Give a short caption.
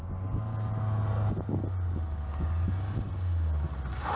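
Classic Toyota Celica rally car's engine running steadily as it approaches.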